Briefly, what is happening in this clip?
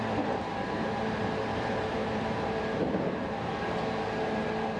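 Onboard running sound of a JNR 185 series electric train's motor car: its MT54 traction motors hum at a steady pitch under the floor as the train runs at speed, over the rumble of wheels on rail.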